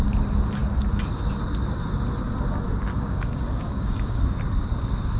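Kitten eating wet cat food from a stainless steel tray: wet chewing and smacking with many small irregular clicks. Behind it runs a steady high-pitched insect drone and a low rumble.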